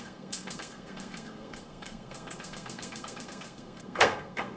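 Electric arc welding of a steel rod onto a gas-turbine shaft: the arc crackles in a quick run of sharp ticks, with a louder burst at the start and another about three and a half seconds in.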